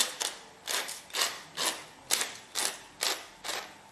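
Wooden pepper mill grinding peppercorns, a short rasping crunch with each twist of the head, a little over two twists a second.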